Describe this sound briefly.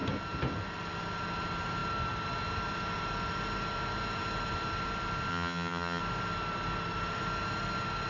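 A machine running steadily.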